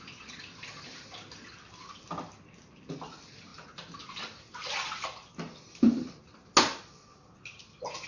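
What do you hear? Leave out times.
Water being poured and sloshed by hand in a plastic basin as soju and vinegar are mixed into it.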